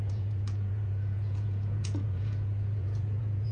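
Small plastic toy bricks clicking as they are handled and pressed together, three sharp clicks spread a second or more apart, over a steady low hum.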